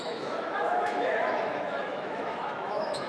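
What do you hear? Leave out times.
Basketball game in a large, echoing gym: a ball bouncing on the hardwood court in short sharp knocks, over constant voices shouting and talking in the hall.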